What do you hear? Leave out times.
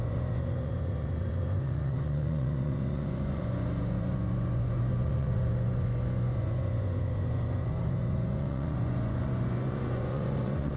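BMW F800R's parallel-twin engine running under way, its revs rising and falling slowly with the throttle.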